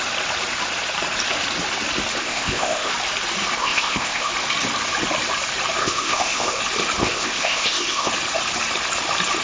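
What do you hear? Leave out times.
Small mountain stream cascading over rocks: a steady, even rush of splashing and trickling water.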